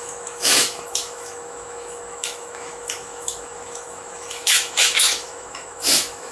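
Mouth noises of a man eating with his hands: short, sharp smacking and sucking sounds, one about a second in, a quick run of three around five seconds in and another near the end, with small clicks of chewing between them. A faint steady hum runs underneath.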